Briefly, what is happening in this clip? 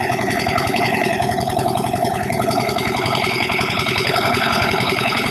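Diesel engine of a water pump set running steadily at a constant speed, with an even, rapid chugging beat.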